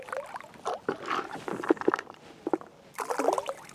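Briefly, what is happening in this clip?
Bait mix, mostly boilies with some seeds and corn, scooped and thrown from a boat, scattering and splashing onto the water in several rushes.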